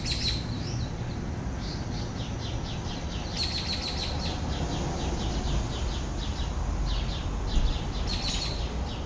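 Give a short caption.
Indian peafowl (peacock) calling.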